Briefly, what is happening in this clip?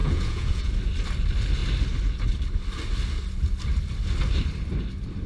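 A small fishing boat's engine running with a steady hum while a longline is hauled aboard, wind buffeting the microphone, and a few sharp knocks from fish and gear being handled on the deck and rail.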